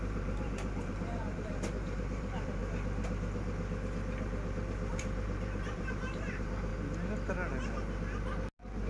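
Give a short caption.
Passenger ferry boat's engine running steadily under way, a deep continuous drone heard from inside the wheelhouse.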